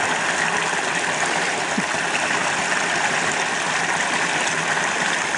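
Small mountain creek spilling over rocks in a short cascade: a steady rush of running water.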